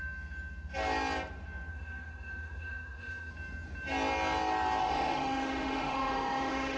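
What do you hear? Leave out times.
Freight locomotive air horn sounding from the passed lead units.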